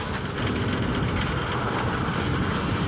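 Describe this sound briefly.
Steady noise of a moving road vehicle heard from on board: engine, tyres and wind, heavy in the low end and unbroken throughout.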